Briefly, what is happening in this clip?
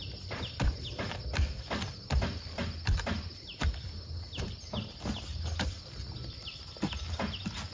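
Steel hoe chopping and scraping into loose dry soil.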